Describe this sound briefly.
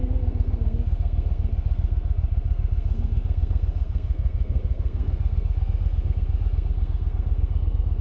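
Yamaha V Star 1100's air-cooled V-twin engine running at idle or low speed with a rapid, even pulsing beat.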